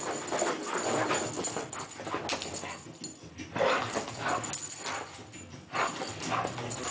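Bull terrier playing wildly on a fabric sofa: scrambling and scuffling on the cushions mixed with short dog vocal sounds, with sudden louder bursts about three and a half and five and a half seconds in.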